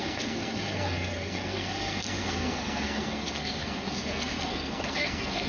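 Outdoor street ambience: indistinct distant voices over a steady low engine hum that fades out a little before halfway, with a few small clicks.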